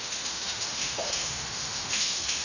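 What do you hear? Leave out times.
Heavy thunderstorm rain falling steadily, a dense even hiss with many sharp ticks of drops landing close by.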